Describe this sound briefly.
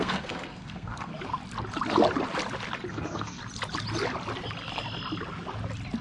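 Kayak paddle strokes: the blade dipping and water dripping and splashing in an irregular patter.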